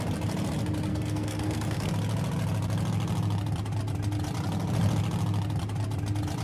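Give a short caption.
Off-road truck engine running steadily at a low pitch.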